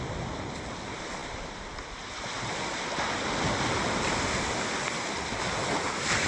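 Sea surf washing onto the beach near high tide, a steady rush of breaking waves that swells about two and a half seconds in and again near the end, with wind buffeting the microphone.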